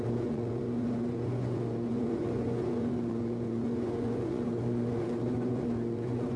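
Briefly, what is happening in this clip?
Light propeller airplane's piston engine and propeller running steadily in cruise, heard inside the cabin as an even hum at a constant pitch.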